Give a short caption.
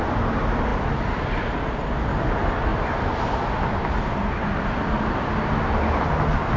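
City street ambience: a steady wash of traffic noise with a low rumble.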